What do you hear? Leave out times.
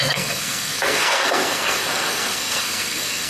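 Two quick runs of sharp metallic clicking.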